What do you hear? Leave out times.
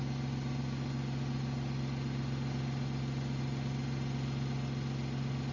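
AEG Lavamat front-loading washing machine running late in a full wash programme, a loud, steady hum that holds one pitch without change.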